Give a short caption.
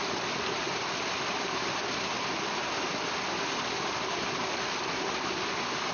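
Small waterfall spilling over a rock ledge into a shallow pool: a steady rush and splash of falling water.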